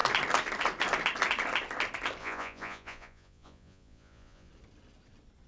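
A small audience applauding. The clapping dies away about three seconds in.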